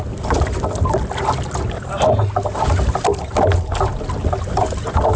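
Wind buffeting the microphone and choppy water slapping against a small outrigger boat's hull, in uneven low rumbling gusts with scattered sharp knocks and clicks.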